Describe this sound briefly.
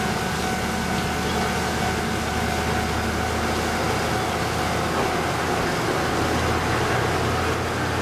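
Kominato Railway KiHa 200 diesel railcar pulling away from the station and running past, its diesel engine working under power.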